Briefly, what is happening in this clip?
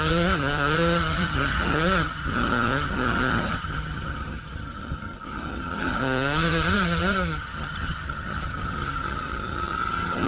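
Enduro dirt bike engine heard from on board, revving up and falling back again and again as the rider accelerates, shifts and rolls off along a rough trail.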